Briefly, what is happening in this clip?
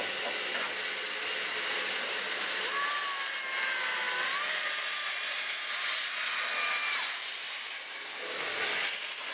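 Steam locomotive's open cylinder drain cocks blowing off steam in a loud, continuous hiss.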